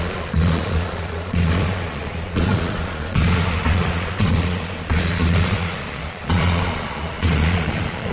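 Basketballs bouncing on a sports hall floor, a sharp thud about once a second, each trailing off in the hall's echo, with a few faint high squeaks.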